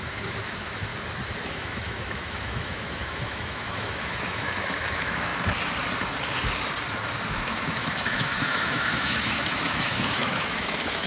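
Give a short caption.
Model railway train running on the track.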